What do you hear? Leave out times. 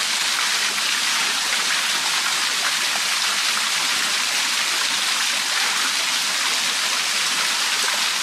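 Small waterfall pouring down a stone wall and splashing into a creek pool: a steady, even rush of falling water.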